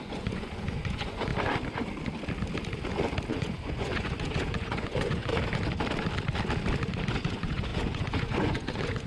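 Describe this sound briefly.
Mountain bike descending a rough dirt singletrack: a continuous low rumble of tyres on dirt with frame and chain rattle and frequent sharp knocks over bumps and roots.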